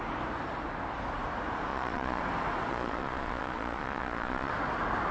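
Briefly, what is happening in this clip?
Cars passing along a city street.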